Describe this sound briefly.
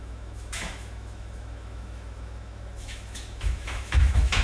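A faint click.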